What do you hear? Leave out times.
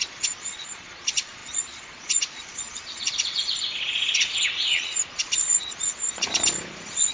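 Eurasian wren nestlings begging at the nest.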